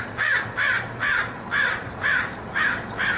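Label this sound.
crow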